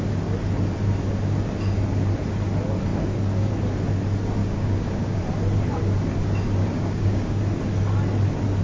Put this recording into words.
one minute for this corner: Ribniška ulica 9